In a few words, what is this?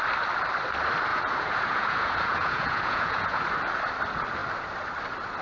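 waves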